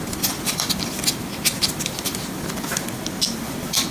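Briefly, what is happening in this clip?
Small plastic building-block pieces clicking and snapping together as they are pressed into place by hand.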